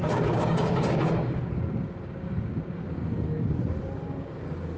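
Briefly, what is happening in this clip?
Cat 320 excavator's diesel engine working hard under hydraulic load as the boom lifts a full bucket of soil: loud.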